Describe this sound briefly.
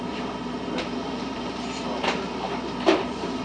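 Truck-mounted Tarrant leaf vacuum unit running steadily as it sucks up and shreds a pile of leaves, a drone with several fixed pitches, heard muffled through window glass.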